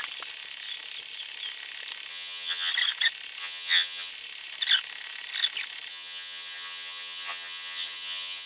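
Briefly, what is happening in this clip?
Scattered light metallic clicks and clinks, irregular and sharp, from hands and tools working on the engine and its lifting chain.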